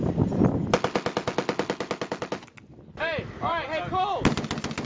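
Belt-fed machine gun firing two long automatic bursts of about eleven shots a second, with a short pause between them.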